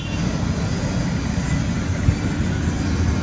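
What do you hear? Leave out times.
Industrial machinery running with a steady low drone.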